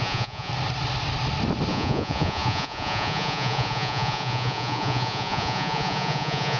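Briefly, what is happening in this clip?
WDP4 diesel-electric locomotive's two-stroke V16 engine running as it approaches. A steady low drone grows gradually louder.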